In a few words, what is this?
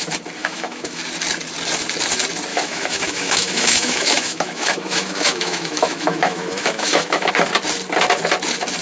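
plastic bag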